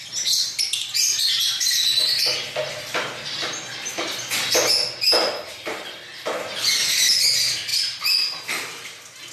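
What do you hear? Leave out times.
A flock of small cage birds chirping and chattering continuously, with short squawks and occasional sharp clicks.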